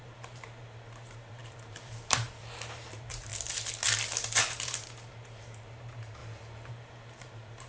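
2016 Panini Certified racing trading cards and their foil pack wrapper being handled, with crisp clicks and crinkles as the cards are slid and sorted, the sharpest about two seconds in and around four seconds in. A steady low hum runs underneath.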